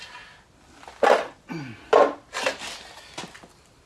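Tools and hardware being rummaged through and handled: two short clattering knocks about a second apart, then a few lighter clicks.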